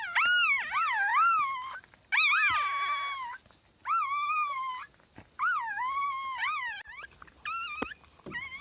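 Newborn puppies crying: about five high-pitched, wavering squeals that rise and fall in pitch, with short gaps between them.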